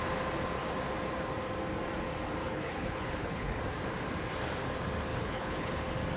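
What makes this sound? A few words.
jet aircraft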